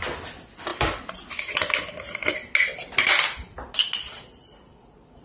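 Clicks and clatters of a spoon and containers being handled on a kitchen counter as a tablespoon of brown sugar is measured out. The handling stops about four seconds in.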